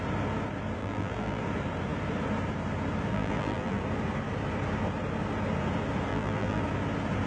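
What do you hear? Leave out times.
Sevtec Vanguard hovercraft's engine and lift and thrust fans running steadily on hover at low cruising speed, heard from on board as a loud, even hum with a rush of air.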